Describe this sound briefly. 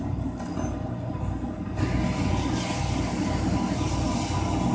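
A loud, steady machine noise that starts abruptly: a low rumble with a hiss above it and a couple of steady tones.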